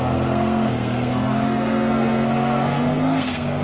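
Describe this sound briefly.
Turbocharged LS V8 of a Chevrolet Silverado held at high revs in a burnout, rear tyres spinning.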